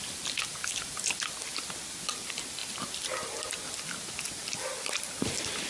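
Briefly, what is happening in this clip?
Jack Russell terrier biting and chewing roasted almonds, a faint run of irregular sharp crunches.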